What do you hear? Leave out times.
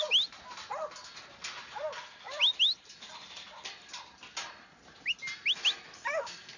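Black and tan yard dog barking again and again at a mob of sheep in the yards, the working bark used to move stock.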